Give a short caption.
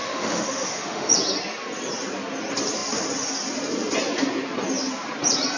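Outdoor ambience with birds chirping.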